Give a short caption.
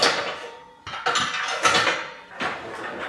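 Removable electric-grill plates being set into a dishwasher's wire rack: several clattering knocks and rattles of metal plates against the rack.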